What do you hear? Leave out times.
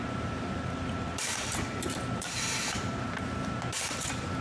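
Gorman Machine Hustler hook winder pulling 10-gauge copper wire through a toroid core.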